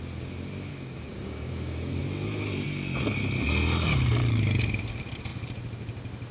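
Four-wheeler (ATV) engine approaching, passing close by and fading away, loudest about four seconds in. Its tyres slide through dry leaves and dirt as it drifts past.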